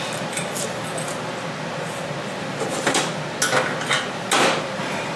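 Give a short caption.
Irregular sharp metallic clinks and clicks, about eight in all, as small metal parts are handled and fitted by hand at the pedal mount of a go-kart's frame.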